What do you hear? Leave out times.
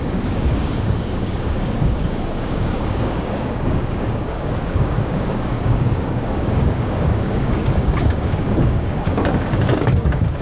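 Sea surf churning and breaking against a rocky shore beside a small boat, with wind buffeting the microphone.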